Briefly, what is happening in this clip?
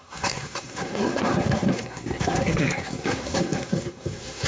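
Corrugated cardboard shipping box being lifted, tipped and shuffled on a table, its flaps scraping and rustling, with scattered knocks as it bumps down, while the tightly packed box inside refuses to slide out.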